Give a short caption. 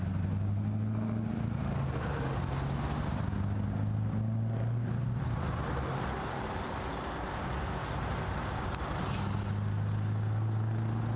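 Scania 164 580's V8 diesel engine through a straight-pipe exhaust, pulling away and accelerating. Its revs climb and fall back several times over.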